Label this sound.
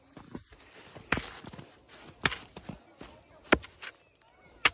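footsteps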